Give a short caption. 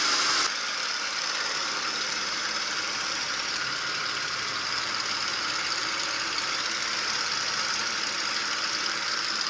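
P-51 Mustang's V-12 piston engine running at high power in flight, heard from the cockpit as a steady drone with propeller and air noise.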